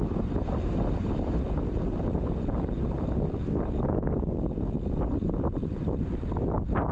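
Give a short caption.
Wind rushing over the microphone and tyre rumble on asphalt as an e-mountain bike rolls along, steady throughout.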